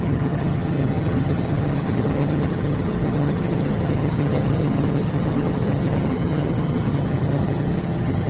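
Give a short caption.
Propeller engines of a small turboprop plane running at takeoff and climb power, heard from inside the cabin. A steady, loud drone with a deep hum and several steady tones above it.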